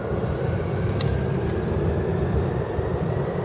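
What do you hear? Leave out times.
Passenger train pulling away over station points: a steady rumble of wheels on rails.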